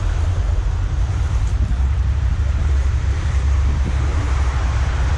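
Steady wind noise on the microphone of a bicycle being ridden along, heard as a loud low rumble with a rushing haze over it.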